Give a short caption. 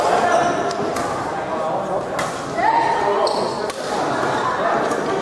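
Many voices talking and calling in a large sports hall, with sharp clicks of badminton rackets striking a shuttlecock.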